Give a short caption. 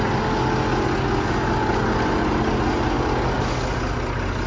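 Old Massey Ferguson tractor engine idling steadily, running again after repair.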